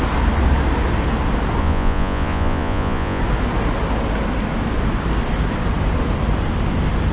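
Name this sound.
traffic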